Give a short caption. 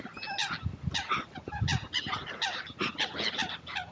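A flock of waterbirds calling, with Canada geese honking among other bird calls.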